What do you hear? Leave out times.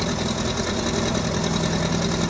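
Case 1000D crawler dozer's engine running steadily.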